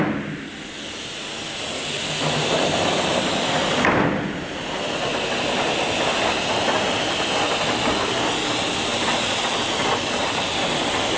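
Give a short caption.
Steady loud hiss of air from a CNC router's vacuum and pneumatic system, with a few short knocks.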